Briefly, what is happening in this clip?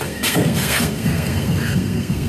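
Metal spoon stirring popcorn in an aluminium pot: repeated scrapes and clinks of the spoon against the metal, over a steady low rumble.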